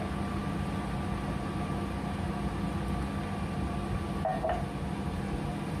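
A steady mechanical hum of a kitchen appliance, with two quick ringing clinks of kitchenware about four seconds in.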